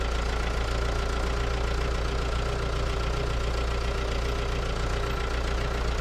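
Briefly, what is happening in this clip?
Tractor engine running steadily under load while towing a grain auger, heard from the cab.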